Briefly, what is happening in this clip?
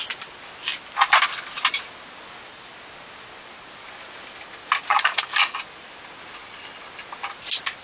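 Scattered light knocks, clicks and clatter in short clusters as boards, a plywood sheet and a metal track are handled and set down.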